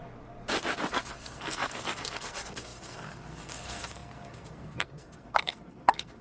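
Crisp crust of a freshly baked bolillo roll crackling and crunching as the roll is opened, a fine quiet run of crackles lasting about three and a half seconds. A few separate sharp clicks follow near the end.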